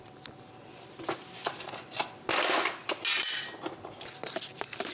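Close handling noise: a camera being knocked and set down on a granite countertop, followed by rustling and a run of sharp clicks and knocks.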